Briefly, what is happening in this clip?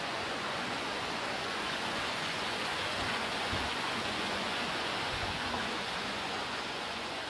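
Fountain of the Four Rivers.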